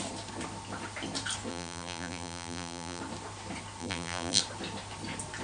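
A person chewing a bite of roast lamb rib, with faint irregular mouth clicks and a sharper click about four and a half seconds in, over a steady low hum.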